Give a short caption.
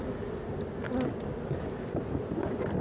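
Honeybees buzzing steadily around their disturbed nest in a truck's wheel well.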